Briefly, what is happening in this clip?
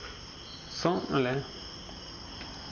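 A steady high-pitched background trill made of several tones.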